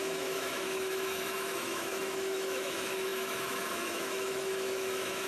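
Workhorse upright vacuum cleaner running steadily as it is pushed over carpet: an even rush of air with one steady humming tone.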